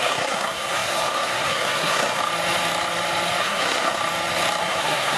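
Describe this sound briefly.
An old belt-driven saw bench runs, its circular blade cutting timber.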